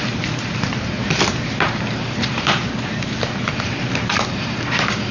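A metal spoon stirring seasoned cream cheese in a plastic container, with irregular clicks and taps of the spoon against the container.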